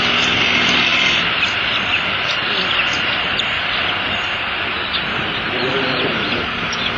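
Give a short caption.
Steady outdoor background dominated by insects: a continuous high drone with a thin high tone running through it, and scattered light ticks.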